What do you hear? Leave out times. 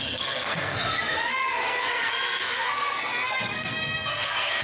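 Indoor volleyball rally on a hardwood gym court.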